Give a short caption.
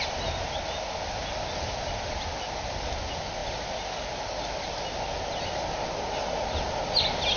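Outdoor bush ambience: short, high bird calls sound now and then over a steady background hiss.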